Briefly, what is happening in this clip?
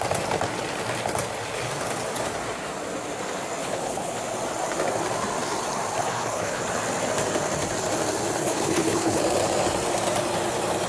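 HO scale model trains running on the track.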